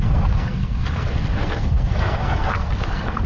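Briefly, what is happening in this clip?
Water splashing and lapping close to a small boat moving slowly across a calm lagoon, in irregular surges, over a steady rumble of wind on the microphone.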